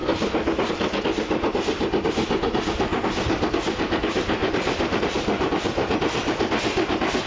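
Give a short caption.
USATC S160 2-8-0 steam locomotive working a passenger train past, its exhaust beating in a fast, even rhythm.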